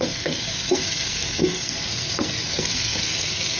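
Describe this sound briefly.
Hilsa fish pieces with onions and green chillies sizzling in hot oil in a frying pan, while a wooden spatula stirs them, knocking and scraping against the pan in irregular taps.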